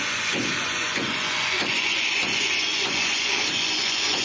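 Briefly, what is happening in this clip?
Handheld angle grinder grinding the sheet steel of a harvester body: a steady, high, hissing grind with a faint motor hum underneath.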